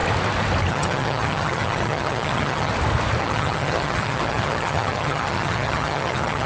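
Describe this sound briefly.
Shallow stream rippling over rocks in a riffle, a steady even rushing.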